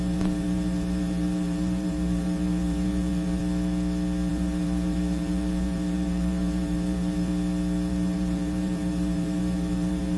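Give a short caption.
Steady electrical mains hum with faint hiss and a few faint clicks, on an otherwise empty soundtrack.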